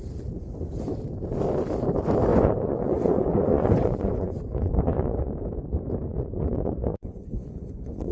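Wind buffeting the microphone in uneven gusts, with a brief break just before the end.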